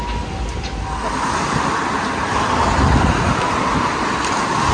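Street traffic noise: a vehicle passing, louder about three seconds in, with wind buffeting the microphone.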